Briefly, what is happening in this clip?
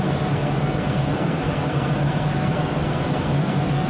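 Steady whir of computer-room server fans and air cooling, with a constant low hum and a fainter higher tone running through it.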